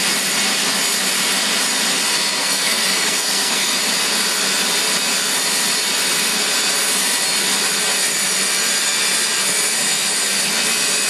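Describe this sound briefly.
Angle grinder cutting through a quarter-inch steel bolt.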